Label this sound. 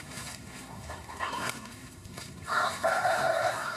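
rooster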